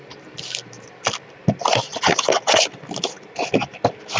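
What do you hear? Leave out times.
Cardboard mini-boxes of trading cards being torn open and the foil card packs inside handled: irregular bursts of tearing, crinkling and scraping.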